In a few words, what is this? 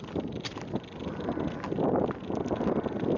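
wind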